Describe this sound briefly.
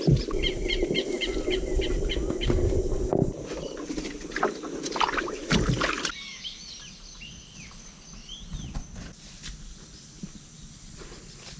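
Scattered knocks and bumps in a small boat with some water splashing, and birds calling in short repeated notes in the background.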